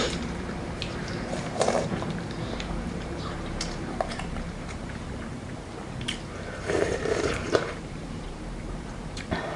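Eating at the table: chewing soft steamed buns, a few sips and slurps of soup from a bowl, and light clicks of a spoon against a bowl.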